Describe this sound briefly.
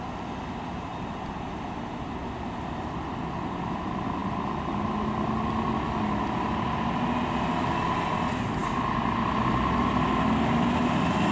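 Fire trucks' diesel engines running and growing louder as they pull out.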